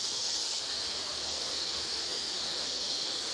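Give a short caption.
Steady high-pitched chorus of insects droning without a break, its pitch and strength shifting abruptly a few times.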